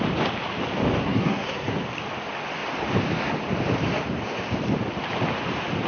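Strong wind buffeting the camera microphone in uneven gusts, over the wash of a rough, choppy sea.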